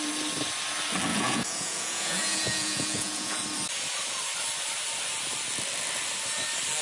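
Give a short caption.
Electric grinder fitted with a sanding drum running steadily as it sands the inside of a slot in an old railway-sleeper plank.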